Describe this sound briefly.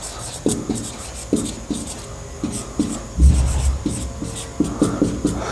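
Marker writing on a whiteboard: short, irregular strokes and taps as the letters go down.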